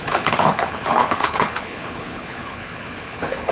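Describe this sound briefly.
Off-camera handling of small model-airliner packaging and parts.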